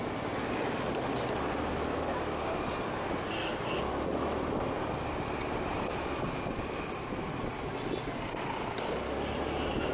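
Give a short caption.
Motor scooter riding along a street: a steady low engine drone under road noise, with wind rushing over the microphone and a few short knocks along the way.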